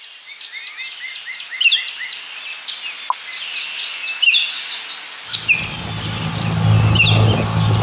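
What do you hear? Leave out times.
Birds chirping and calling, many short repeated calls, fading in after a moment of silence.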